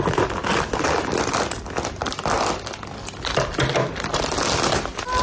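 Clear plastic packaging bag crinkling as it is cut open with scissors and pulled apart by hand.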